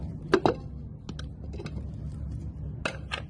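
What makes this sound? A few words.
hammer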